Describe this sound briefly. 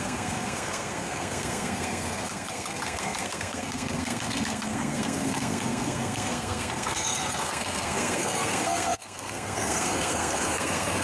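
Cubes of butter sizzling as they melt in a large iron kadai over a gas burner.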